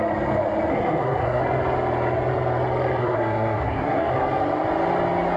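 Off-road truck's engine working hard under load as it ploughs through a deep mud pit, its pitch wavering up and down with the throttle and rising a little near the end.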